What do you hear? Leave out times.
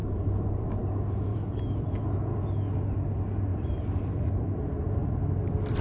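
A steady low hum.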